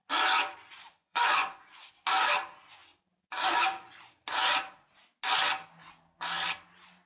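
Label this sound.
metal file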